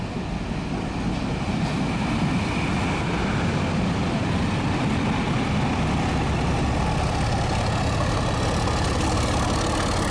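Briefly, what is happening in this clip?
A diesel-hauled test train running past a station platform.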